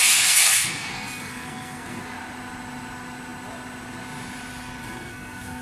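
Cable tray roll forming machine running: a steady mechanical hum with several steady tones. It opens with a loud hiss that fades out about a second in.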